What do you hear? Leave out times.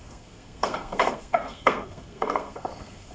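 Irregular wooden knocks and small clicks as a wooden connecting arm is fitted and screwed onto the top piece of a pinewood tensegrity table.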